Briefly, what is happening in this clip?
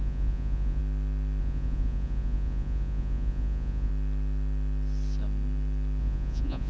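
Steady, loud electrical mains hum with a buzzing row of higher overtones.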